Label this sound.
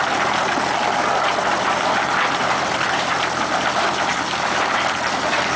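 boat engine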